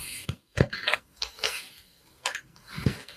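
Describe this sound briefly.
Kitchen knife slicing through kinetic sand, a series of gritty, crunchy cuts.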